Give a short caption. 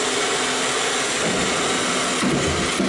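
Stamping press running a progressive deep-drawing die: a steady mechanical din with a few irregular low knocks.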